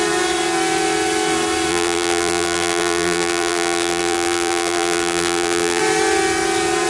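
DJI Mavic Air quadcopter hovering close by: the steady whine of its four propellers and motors, made of several held tones, wavering slightly in pitch near the end.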